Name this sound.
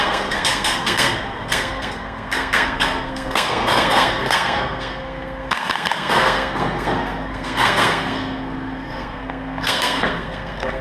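airsoft gun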